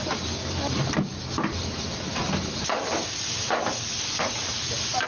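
Restaurant kitchen noise: a steady hiss, loudest between about three and four and a half seconds in, with about seven scattered knocks and clatters of dishes and utensils.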